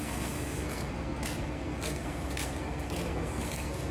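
Idling engine of a parked bus, a steady low rumble with a constant low hum, and a few light clicks about a second to two and a half seconds in.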